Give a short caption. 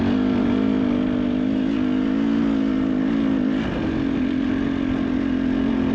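Trail motorcycle engine running steadily under load.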